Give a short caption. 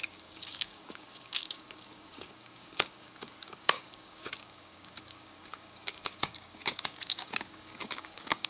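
Shetland Sheepdog puppy chewing a large rawhide bone: irregular crackling, crunching and tearing of the hide between its teeth, coming in quick runs of clicks with short pauses between.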